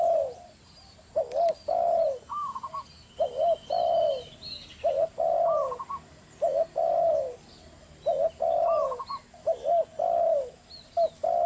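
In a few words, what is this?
dove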